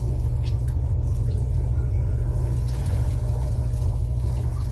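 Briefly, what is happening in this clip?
A small engine running steadily, a low drone that holds an even pitch and level throughout.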